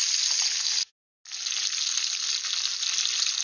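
Small whole catfish (cá chốt trâu) frying crisp in hot oil in a pan, a steady sizzle. It cuts out completely for a moment about a second in, then resumes.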